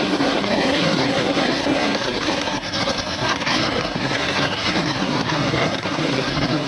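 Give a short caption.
City bus heard from inside the passenger cabin while moving: steady engine and road noise with small rattles, and a faint whine that slowly rises and falls in pitch as the bus speeds up and slows down.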